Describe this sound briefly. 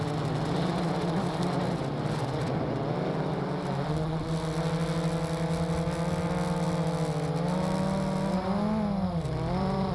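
Blade 350 QX quadcopter's four motors and propellers humming steadily, heard from the camera on board, as it flies and comes down toward the ground.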